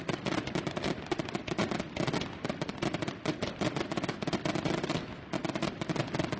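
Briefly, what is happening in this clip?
Aerial fireworks display: a couple of single bangs.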